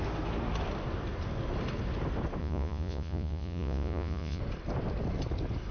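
Heavy wind buffeting a GoPro microphone on a bicycle speeding downhill, a steady loud rumbling rush with a few light ticks.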